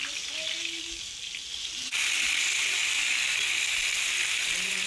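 Salmon steaks sizzling in a thin layer of oil in a skillet. The hiss jumps louder about one and a half seconds in as a steak is flipped onto the hot pan.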